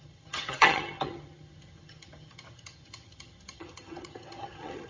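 Hand trigger spray bottle squeezed to spray rust-remover gel onto a dirt bike exhaust pipe: loud short spray hisses about a second in, with light clicks and taps of the trigger and bottle throughout.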